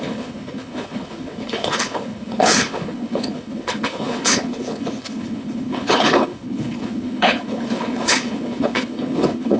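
Scattered light clicks and knocks from an office chair and a wooden desk as someone moves the chair, sits down and settles at the desk, over a faint steady hum.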